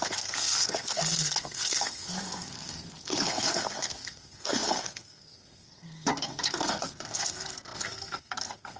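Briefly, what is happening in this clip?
Shallow water splashing and sloshing in irregular bursts as a person wades through it and dips a metal basin in.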